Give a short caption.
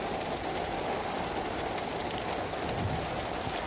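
Heavy hail and rain pelting down on open sandy ground: a loud, dense, even hiss crackling with countless small hailstone hits.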